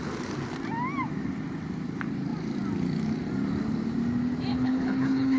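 Outdoor crowd chatter with a motor vehicle going by, its low engine note rising slowly through the second half and loudest near the end. A few short high chirps come early on.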